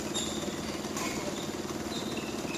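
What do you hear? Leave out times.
Badminton rackets striking the shuttlecock during a rally: sharp cracks.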